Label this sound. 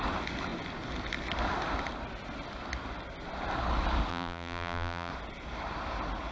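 ocean surf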